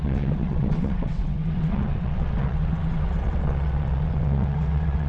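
Lorry's diesel engine and road noise heard from inside the cab while cruising: a steady, even low drone.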